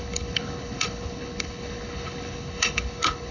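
Sparse, faint metallic clicks of a lock pick and tension tool working the pins inside a pin-tumbler lock cylinder, a handful in all, the sharpest about a second in and near the end. They come as the pins are let fall back under light tension in reverse picking.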